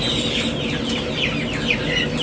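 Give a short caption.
Many baby poultry chicks peeping nonstop in brooders, a dense chorus of short high chirps.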